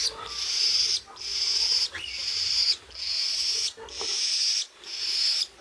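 Budgerigar nestling giving a run of about six hissing, raspy calls, each under a second long with short pauses between.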